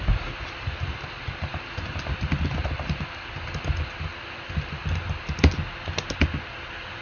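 Computer keyboard typing: a quiet run of irregular key taps, with a few sharper clicks among them.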